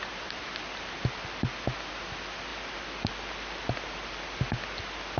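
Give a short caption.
Raindrops tapping on a waterproof action-camera housing: sharp single ticks at irregular intervals, about a dozen, over a faint steady hiss.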